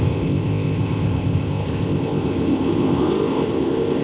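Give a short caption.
Competition pulling tractor's engine under full load during a hook down the track.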